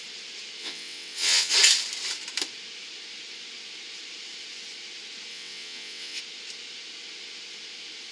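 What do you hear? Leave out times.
Handling noise from work on sump pump plumbing and cords with a screwdriver: scattered light clicks and taps.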